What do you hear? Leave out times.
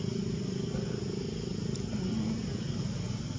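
Steady low rumble of a motor vehicle engine running nearby, with a faint pulsing throb and no change in pitch.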